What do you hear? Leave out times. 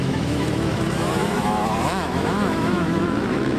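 Motocross dirt bike engines revving hard, their pitch rising and falling again and again as the riders work the throttle.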